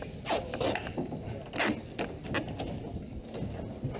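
Irregular knocks and clatter of boots and gear on the boarding ladder and the metal cabin floor of a C-47 Dakota, about six in the first three seconds, then quieter.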